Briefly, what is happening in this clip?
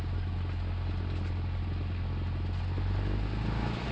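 Cessna 172 piston engine and propeller droning steadily inside the cabin.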